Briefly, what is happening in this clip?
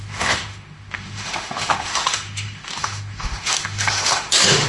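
Metal parts and hand tools clinking and knocking in irregular short strikes over a steady low hum.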